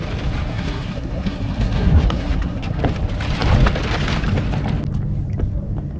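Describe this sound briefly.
Small speedboat's engine idling with a steady low hum, under irregular knocks and clunks of gear being handled on deck.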